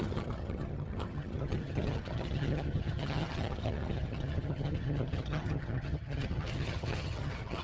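Wind buffeting a GoPro Hero 8's microphone during a fast mountain-bike descent on a dry dirt trail, over tyre rumble and the rattle and knock of the bike. It grows louder about one and a half seconds in as speed builds.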